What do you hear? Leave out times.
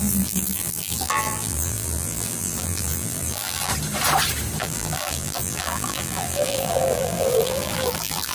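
Water dripping and splashing, most likely off the freshly washed rug, over a steady low hum.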